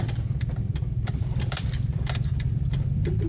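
Pickup truck engine running at low speed, heard from inside the cab, with frequent light clicks and rattles. A brief two-pitch sound comes near the end.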